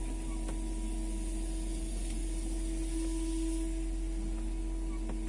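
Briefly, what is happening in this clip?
Fishing boat's engine running steadily during longline hauling.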